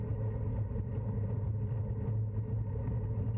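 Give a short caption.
Loud, steady rumble of a bicycle riding along a paved road, picked up through a handlebar-mounted GoPro Hero 2: road vibration and wind with no distinct events.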